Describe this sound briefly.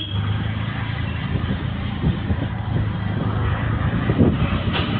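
Street traffic heard from a moving auto-rickshaw, a steady rumble and road noise.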